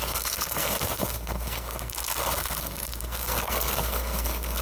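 Crinkling and rustling of plastic-wrapped chocolate bars and tissue packets being handled and stuffed into a backpack's lid pocket, with many small crackles and clicks.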